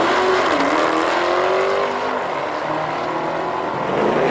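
Dodge Hellcat and Chevrolet Camaro ZL1 supercharged V8s at full throttle in a drag race. The engines climb in pitch, drop back at each gear change about half a second in and again a little later, then climb again near the end.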